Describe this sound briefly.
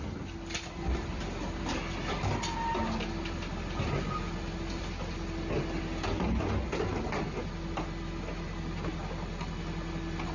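Garwood rear-loader garbage truck's engine running with its hydraulic packer working: a steady mechanical drone with a held hum. Repeated knocks and thuds come as a wheelie bin and bags are tipped into the rear hopper.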